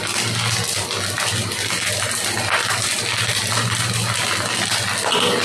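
Fried rice sizzling in a hot wok, a soft continuous crackle over a steady low hum.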